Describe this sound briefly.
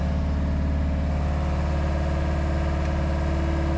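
Diesel engine of a JCB Pothole Pro wheeled excavator running steadily at constant speed.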